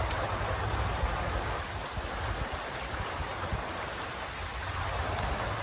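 Steady rain falling: an even hiss with scattered faint drop ticks and a low rumble underneath.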